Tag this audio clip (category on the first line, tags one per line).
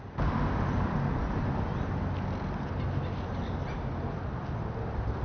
Soundscapes > Nature
Collserola
CotorretaPitgris
Nature